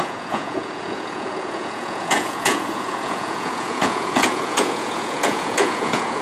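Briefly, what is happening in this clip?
A Class 170 Turbostar diesel multiple unit passing at low speed, its diesel engines running with a steady hum.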